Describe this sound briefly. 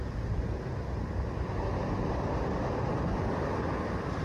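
Small surf breaking and washing up a sandy beach, a steady hiss of water that swells and fades in three slow surges.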